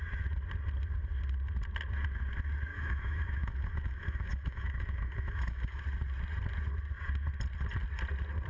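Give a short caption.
Wind buffeting the microphone of a handlebar-mounted GoPro on a mountain bike at speed, a steady loud rumble mixed with tyre and trail noise.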